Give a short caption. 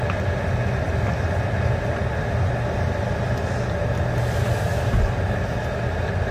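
Steady low mechanical hum with a faint, thin high whine, as of a household appliance running, with a few faint light ticks.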